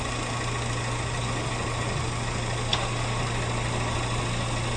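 Steady low engine hum heard inside a vehicle cabin through a dashcam microphone, with one faint click about two and a half seconds in.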